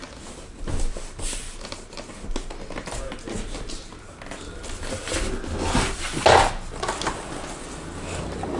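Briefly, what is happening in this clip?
A cardboard case of sealed trading-card hobby boxes being opened by hand: irregular rustling and tearing of cardboard and tape, with scattered knocks as the case and boxes are handled.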